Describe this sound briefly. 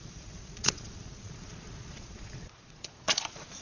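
Irregular sharp wooden knocks and clacks from split firewood pieces being picked up and stacked against each other, with a campfire crackling in the first part.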